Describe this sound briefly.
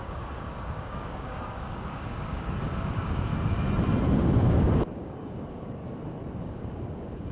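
Mercedes-Benz GenH2 hydrogen fuel-cell electric truck driving by.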